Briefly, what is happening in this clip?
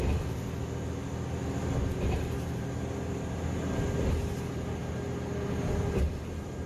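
Inside a moving bus at highway speed: steady engine hum and road rumble.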